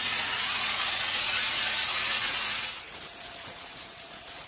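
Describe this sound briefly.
EZ-Pro texture spray gun hissing as it sprays drywall texture from its compressed-gas tank.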